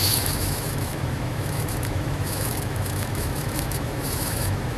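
Computer mouse being slid and clicked on a desk: short faint hissy scrapes and a few light clicks every second or so, over a low steady hum.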